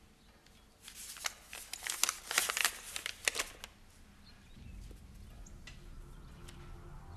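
A folded sheet of lined notebook paper crinkling as it is handled and opened out, in a quick run of crackles that ends about three and a half seconds in. A low rumble comes in about four and a half seconds in.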